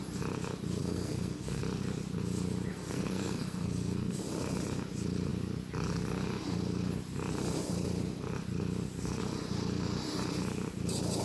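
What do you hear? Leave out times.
Domestic cat purring faintly and contentedly as its head is scratched.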